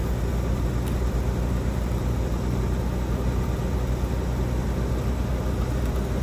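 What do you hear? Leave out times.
Semi-truck cab interior at highway speed: a steady, loud drone of the diesel engine and road noise.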